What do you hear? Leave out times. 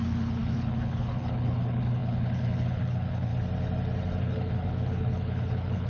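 1973 Mustang's 302 V8 idling steadily soon after a cold start, heard from beside the car through its 2 1/4-inch aluminized exhaust with turbo mufflers and an H-pipe.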